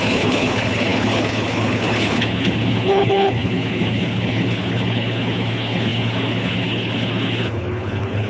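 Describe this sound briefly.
Heavy diesel earthmoving machinery running steadily: a road trimmer milling compacted formation-layer fill, with its conveyor dropping the spoil into a dump truck.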